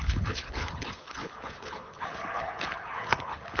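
A Rottweiler and its walker stepping along a gravel path, with irregular light crunches and clicks, and the dog panting.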